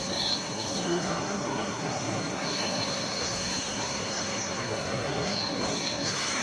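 A steady, loud rush of moving air with thin, high squeals coming and going over it, easing off a little near the end.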